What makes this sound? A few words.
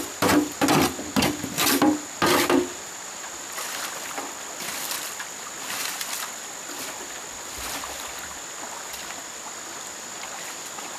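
knocking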